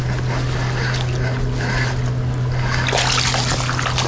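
Steady low hum of a kayak's electric trolling motor, with water splashing as a hooked fish is reeled up to the kayak, the splashing loudest about three seconds in.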